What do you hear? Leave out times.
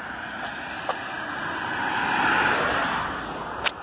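Two road vehicles passing by, each swelling and fading.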